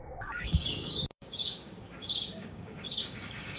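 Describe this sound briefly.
A bird chirping.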